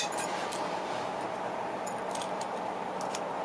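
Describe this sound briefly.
Metal key-hook clip and snap hardware of a leather keychain handled by hand: small metallic clinks.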